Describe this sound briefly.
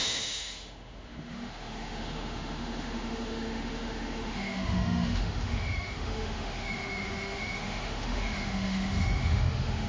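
Isuzu FTR hook-lift truck's diesel engine running under load, with a high whine that rises and falls as the hook arm works.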